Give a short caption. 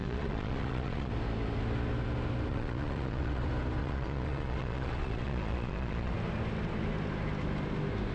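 Scooter engine running under way at road speed, with a steady rush of wind and road noise.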